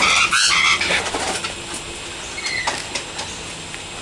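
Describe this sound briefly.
Parrots calling.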